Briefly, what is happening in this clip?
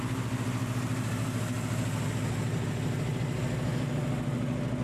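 Engines of classic cars idling and running slowly as the cars roll past one after another.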